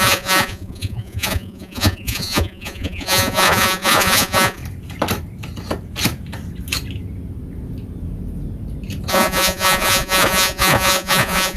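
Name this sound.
hand saw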